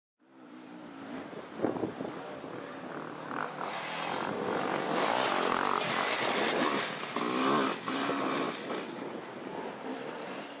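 Off-road dirt bike engines revving hard and passing close, rising and falling in pitch over the noise of the track. The sound fades in just after the start and cuts off abruptly at the end.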